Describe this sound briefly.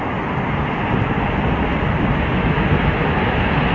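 Jet engines of a large swing-wing military jet running loud at high power during an aborted takeoff run off the runway.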